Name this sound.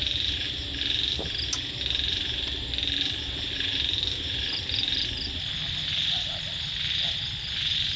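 frogs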